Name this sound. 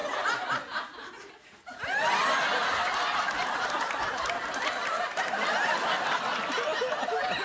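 audience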